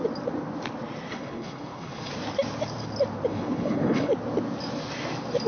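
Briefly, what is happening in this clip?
Dog rubbing and rolling in wet grass on a leash: scattered rustles and clicks.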